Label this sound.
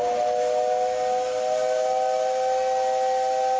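steam whistle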